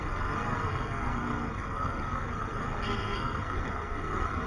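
Bajaj Pulsar NS200's single-cylinder engine running while the bike rides through traffic, a steady low drone with road noise. The bike is ailing, and it is kept running because it will not restart once stopped.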